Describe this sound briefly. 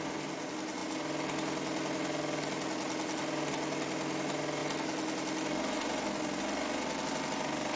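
Early-1960s Mitsubishi MAZ4 all-metal sewing machine running steadily under its electric motor, the needle stitching decorative rows through cloth with a constant motor hum and mechanical clatter. The speed eases slightly a few times.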